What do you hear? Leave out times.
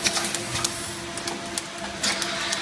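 Automatic counting and packing machine for stacked disposable plastic bowls running: a steady motor hum with many irregular clicks and clacks from its moving parts.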